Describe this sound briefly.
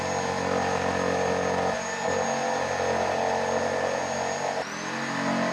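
Power saw running steadily as it cuts through pieces of old wooden furniture.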